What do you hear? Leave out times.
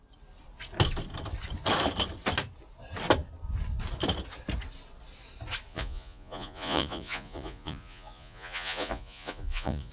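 Metal frame of a Trekology folding camp chair clicking and rattling as its poles are pushed into their last stops, with irregular knocks and clacks as it is set up and sat in.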